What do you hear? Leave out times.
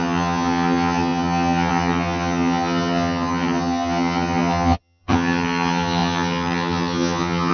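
New Holland diesel tractor engines running steadily under load, one of them hauling a loaded trolley, across several clips joined by brief cuts.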